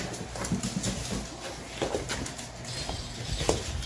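Yorkshire terrier's claws clicking irregularly on a hardwood floor as it scampers after a balloon.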